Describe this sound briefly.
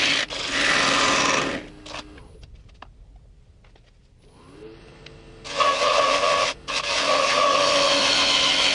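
A gouge cutting the inside of a spinning pin oak bowl on a wood lathe, in several long scraping passes over the lathe's steady hum.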